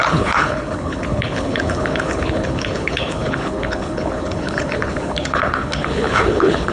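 Puppy eating soft ground food from a plastic bowl: irregular wet chewing and smacking, busier in the last few seconds.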